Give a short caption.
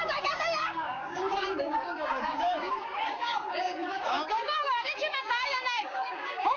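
Many people's voices talking and calling out over one another at once, some raised and high-pitched, in an agitated confrontation.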